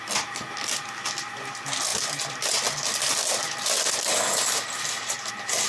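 Plastic building bricks being handled: scattered clicks and light clatter, with a stretch of plastic rustling in the middle.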